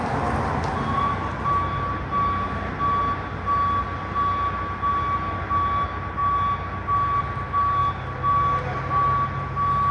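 A construction machine's backup alarm beeping steadily, about one and a half beeps a second, starting about a second in, over the low, steady running of an engine.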